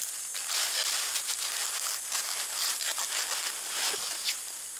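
Dry bamboo leaf litter rustling and crackling as hands brush through it: a run of irregular, crisp crackles, densest in the first two seconds.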